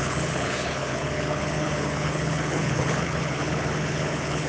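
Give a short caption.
Monkey lift building-material hoist's electric motor and winch gearing running steadily, a constant hum.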